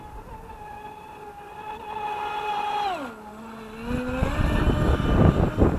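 Atomik Barbwire 17 RC speedboat's electric motor whining at a steady high pitch at speed, then falling steeply in pitch about three seconds in as the throttle comes off. Over the last couple of seconds a louder rough rushing noise takes over.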